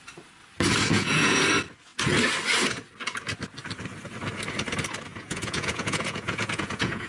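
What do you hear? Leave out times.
Workshop sounds of an old car strut-type shock absorber being taken apart: irregular knocks, clanks and handling of the metal strut.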